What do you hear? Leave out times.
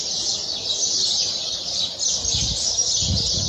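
Many birds chirping in a dense, continuous chorus, a calm birdsong background.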